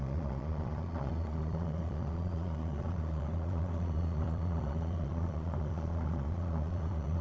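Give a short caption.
Steady engine and propeller drone of a small single-engine propeller plane in flight.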